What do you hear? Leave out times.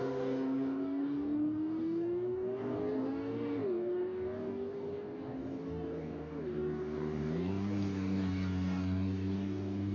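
McLaren P1's twin-turbo V8 accelerating hard through the gears. The revs climb and drop sharply at several upshifts.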